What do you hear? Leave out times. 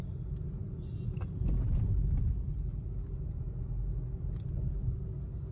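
Steady low rumble of a Honda Amaze petrol car driving on the road.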